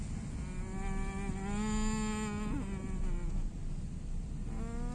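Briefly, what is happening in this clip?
Steady road and engine rumble inside a moving vehicle.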